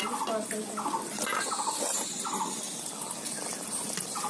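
Batter frying in hot oil in an iron kadai, a steady sizzle with scattered sharp clicks and clinks from spattering oil and the slotted spoon.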